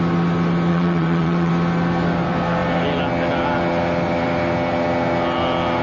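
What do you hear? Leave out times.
A small boat's outboard motor running steadily at cruising speed, a constant drone, with water splashing along the hull.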